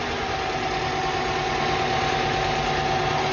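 A vehicle's engine idling steadily, just after starting, heard from underneath the vehicle near the transmission, with a steady hum. A lower hum joins about half a second in.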